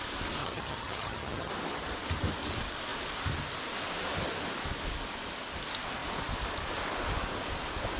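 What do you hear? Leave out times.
Small waves breaking and washing up a beach, with gusty wind buffeting the microphone.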